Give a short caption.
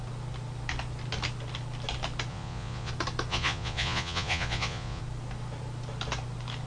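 Computer keyboard typing in several short bursts of keystrokes separated by pauses, over a faint steady low hum.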